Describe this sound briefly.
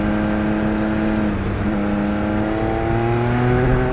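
Stock exhaust of a 2021 Triumph Speed Triple 1200 RS's inline three-cylinder engine, heard on board while riding.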